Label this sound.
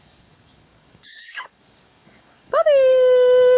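cry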